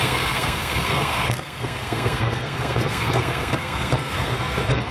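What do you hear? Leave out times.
Wind buffeting the microphone of a camera on a road bike moving at about 30 mph: a loud, steady low rumble and rush.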